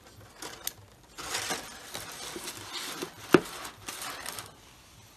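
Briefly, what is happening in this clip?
Handling noise from a thin coated-wire LED fairy light string and its plastic battery box.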